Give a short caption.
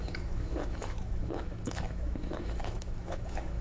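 Close-miked mouth sounds of a person biting and chewing cooked baby octopus: a dense, continuous run of short clicks and smacks. A steady low hum runs underneath.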